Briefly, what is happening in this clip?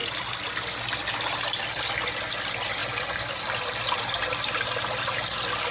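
Aquarium filter water trickling and splashing steadily into the tank over a low steady hum.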